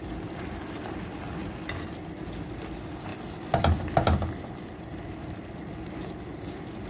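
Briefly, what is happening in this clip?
Marinated chicken pieces frying in oil in a pan, a steady sizzle.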